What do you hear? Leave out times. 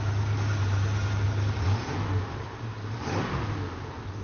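Freshly rebuilt Chrysler 440 big-block V8 running on its first start-up after the rebuild, still untuned.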